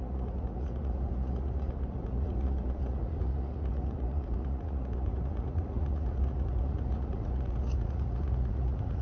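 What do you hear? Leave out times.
Pickup truck driving at road speed, heard from inside the cab: a steady low engine and tyre drone.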